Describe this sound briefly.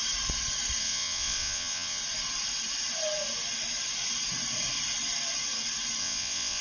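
Steam locomotive standing still, with steam escaping in a steady, even hiss.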